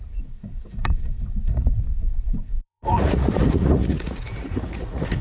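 Wind rumbling on the microphone in an open boat, with a few light knocks. After a cut about two and a half seconds in comes loud close rustling of clothing and gear handling as an angler grabs a rod out of its holder.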